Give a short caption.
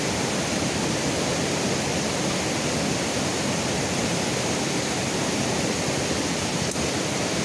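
Steady rushing of river water flowing over rocks, an even noise that never lets up.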